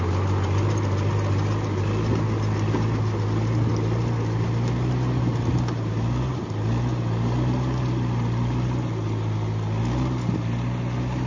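Mahindra 265 DI tractor's diesel engine running at steady revs, dipping briefly about halfway through and then settling a little higher.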